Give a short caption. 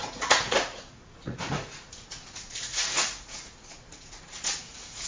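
Upper Deck Artifacts hockey card packs being torn open by hand, the wrappers crinkling and the cards sliding and flicking against each other in irregular bursts.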